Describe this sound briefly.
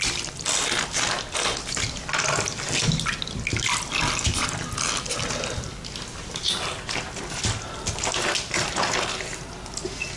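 Water dripping and splashing in a bathtub as a person shifts about in soaked clothing: irregular drips and small splashes.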